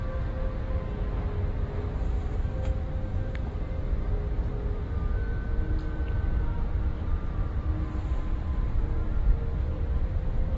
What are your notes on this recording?
The town's noon time, The school bell, rubbish truck, Environmental sound